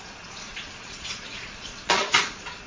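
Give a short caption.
Dishes and utensils clattering and scraping.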